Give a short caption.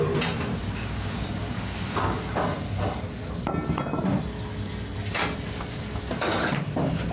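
Food-prep handling: plastic wrap crinkling and rustling in irregular bursts as gloved hands roll up fish fillets.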